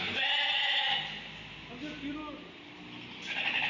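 A sheep bleats once, loudly, about half a second in; the call lasts under a second.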